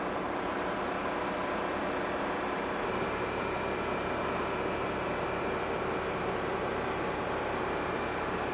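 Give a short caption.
Diesel-hauled express train idling at a station platform: a steady mechanical drone with a few held tones.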